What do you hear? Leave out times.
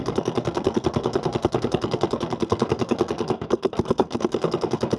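DLX Luxe IDOL paintball marker firing paintballs in a rapid, even stream of compressed-air shots, driven by its HPA tank.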